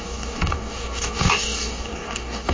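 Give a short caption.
A knife and gloved hands cutting raw chicken meat off the carcass in a bowl.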